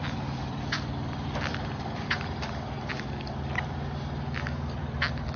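A large engine idling steadily, with scattered light clicks and taps over it.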